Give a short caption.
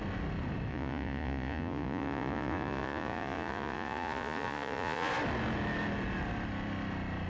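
Sprint car's V8 engine running at speed, heard from on board. After a steadier first stretch.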